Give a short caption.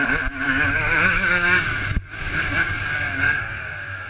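Motocross bike engine running hard as it is ridden along a dirt track, its pitch rising and falling again and again with the throttle.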